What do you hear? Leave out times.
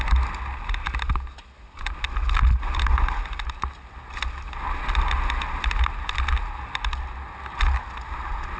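Mountain bike running fast down a loose gravel trail: wind buffeting the microphone in a steady low rumble, tyres hissing over gravel, and the bike and camera rattling and clattering over bumps.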